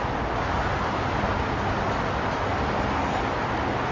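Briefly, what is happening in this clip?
Steady road-traffic noise from a freeway, an even rush with no distinct events.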